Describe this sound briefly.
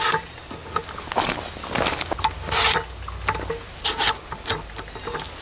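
Sharp clicks and knocks of the camp table's aluminium and steel legs being adjusted to the higher setting.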